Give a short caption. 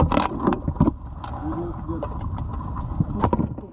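Several people talking close by, with sharp knocks of plastic drink bottles being picked up and bumping against the plastic container around them, over a low rumble.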